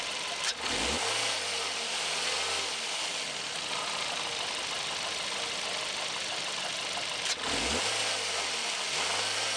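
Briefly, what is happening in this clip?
2015 FAW Oley's four-cylinder engine running in the open engine bay and revved in short blips, the pitch rising and falling several times in three groups between stretches of steady running.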